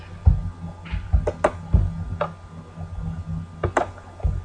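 A run of sharp, irregular clicks and taps, about ten in all with several bunched together around the middle, from working a computer mouse and keyboard to exit the slideshow, over a low steady hum.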